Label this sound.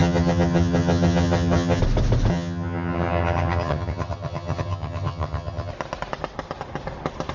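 car exhaust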